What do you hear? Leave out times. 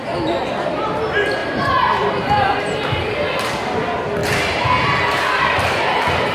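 Basketball bouncing on a gym's hardwood floor, several separate bounces, over crowd chatter and voices echoing in the hall.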